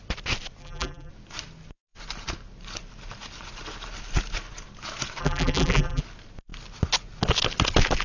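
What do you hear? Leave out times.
Paper crinkling and rustling in a series of loud crackly bursts, broken off abruptly several times.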